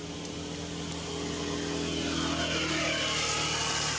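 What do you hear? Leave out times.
A motor vehicle drives past.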